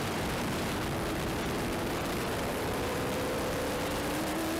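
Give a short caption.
Formula 5000 race car's V8 engine at speed.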